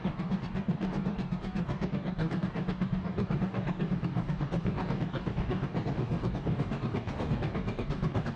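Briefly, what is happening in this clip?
Steam locomotive working hard at the head of a passenger train.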